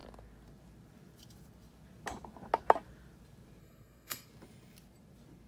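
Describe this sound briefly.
Small hard objects handled and set down on a wooden tabletop, among them a glass dish holding a pillar candle: scattered clicks and knocks.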